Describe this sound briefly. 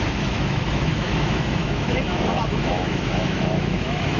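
Roadside noise: a steady low rumble and hiss, likely from vehicles, with indistinct voices of onlookers.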